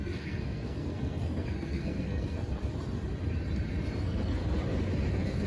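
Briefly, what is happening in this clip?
Freight train of boxcars, refrigerator cars and tank cars rolling steadily past close by: a continuous rumble and clatter of steel wheels on the rails, with a faint high wheel squeal now and then.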